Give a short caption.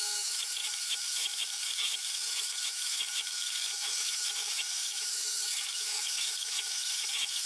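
Bosch electric hand mixer running steadily with a constant whine, its beaters whipping egg whites and sugar to peaks in a metal saucepan over a water bath.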